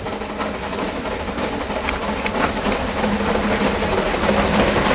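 Narrow-gauge steam locomotive working a train of coaches with steam exhaust, growing steadily louder as it approaches.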